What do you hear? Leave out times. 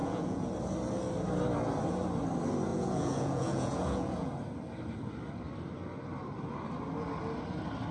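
A pack of 410 winged sprint cars racing, their methanol-burning 410-cubic-inch V8 engines revving up and down through the turns.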